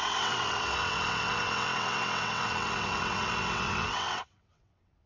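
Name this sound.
reciprocating saw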